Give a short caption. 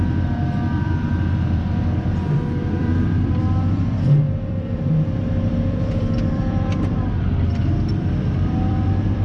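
Caterpillar 994 wheel loader's V16 diesel engine heard from inside the cab, running under load and revving up and down while the machine works, with a few short knocks.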